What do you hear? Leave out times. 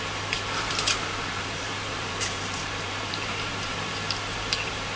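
Scattered faint clicks and taps as the printed plastic X-axis end and its stepper motor are handled and fitted together, over a steady low hum.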